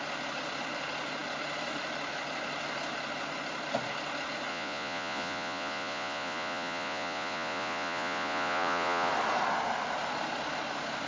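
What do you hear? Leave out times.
Peterbilt 320 garbage truck's diesel engine idling steadily.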